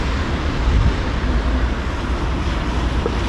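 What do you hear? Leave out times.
Traffic on a rain-wet street: a steady hiss of rain and tyres on wet road over a low engine rumble.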